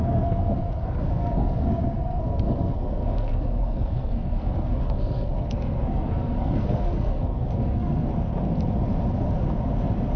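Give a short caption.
A gravel bike being ridden: a steady rumble of tyres rolling on the path with wind rushing past.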